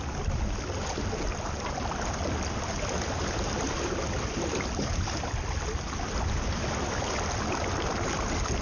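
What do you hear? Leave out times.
Steady rush of wind and water, with a few short, louder knocks.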